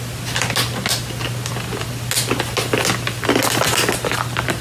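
Crinkling of a foil-lined Flipz pretzel snack bag as it is handled and lifted, with scattered sharp crackles that crowd together shortly before the end.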